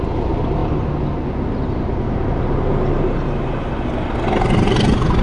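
Diesel locomotive passing at a distance: a steady low engine drone that swells louder as it goes by about four and a half seconds in.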